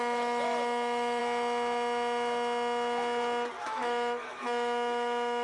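A horn blowing one long, steady note, broken by two short gaps about three and a half and four and a half seconds in.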